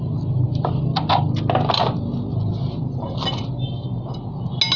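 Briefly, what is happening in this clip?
Several light metallic clinks and knocks.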